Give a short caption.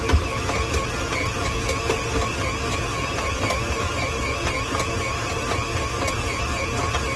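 Tilt-head stand mixer running steadily with a dough hook, kneading a yeast dough; its motor gives a steady, slightly wavering hum.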